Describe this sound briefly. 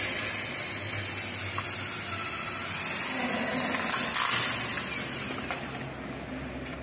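Cordless drill-driver driving a screw into a thermostat base plate on a wall.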